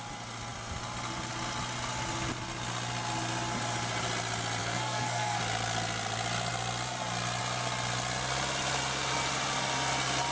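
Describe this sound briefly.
Heavy diesel engines working under load.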